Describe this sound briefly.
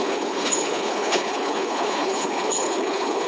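JNR 381-series limited express train running past along a station track.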